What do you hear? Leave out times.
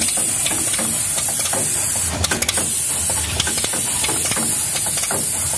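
Automatic through-hole component insertion machine running.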